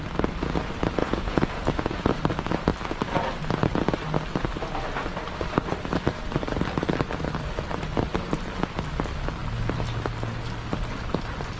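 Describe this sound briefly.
Steady rain pattering down, with many sharp, close drops standing out against the hiss of the rainfall.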